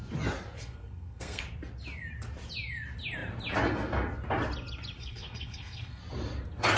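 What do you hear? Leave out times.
Scattered knocks and clanks from a barbell and weight bench during skull crusher reps.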